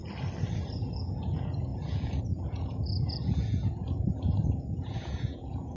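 Wind rumbling on the microphone of a moving bicycle rider, under a steady high-pitched insect drone. Two short high chirps come a little after the three-second mark.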